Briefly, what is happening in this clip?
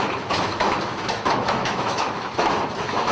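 Large hailstones, some the size of baseballs, pounding on a vehicle and the ground in a dense, continuous clatter of hard knocks.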